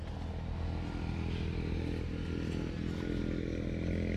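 A small engine running steadily at constant speed, slowly getting louder.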